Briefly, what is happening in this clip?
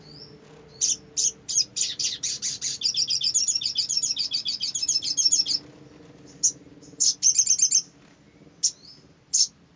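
Olive-backed sunbird calling.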